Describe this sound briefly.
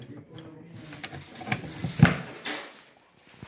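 Irregular knocks and clicks as a hand handles a black latch strap on a wooden case, about six in all.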